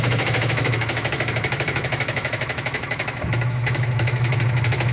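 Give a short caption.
Sharp automatic washing machine spinning, with a loud, rapid clattering over the motor's hum. The tub is misaligned and strikes the part beside it because the clearance is too small, which is the cause of the very noisy spin.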